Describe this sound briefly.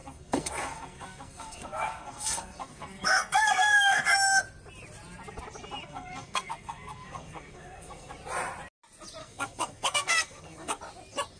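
Chickens clucking.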